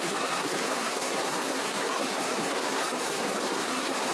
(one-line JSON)
{"title": "Townparks, Co. Tipperary, Ireland - Stream under Path", "date": "2014-03-08 14:20:00", "description": "Stream under path", "latitude": "52.37", "longitude": "-7.93", "timezone": "Europe/Dublin"}